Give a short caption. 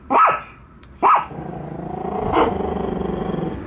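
Small dogs, a Yorkshire terrier and a Chihuahua, barking sharply over and over in quick runs at a plush toy dog, with low growls in between: a wary reaction to an unfamiliar object.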